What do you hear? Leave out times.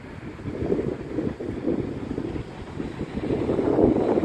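Wind buffeting the microphone in uneven gusts.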